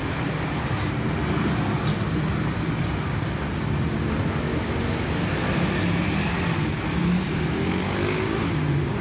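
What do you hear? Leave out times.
Busy street traffic of cars, taxis and motorbikes: a steady, loud engine rumble, with engine notes that rise and fall as vehicles move off and pass close by.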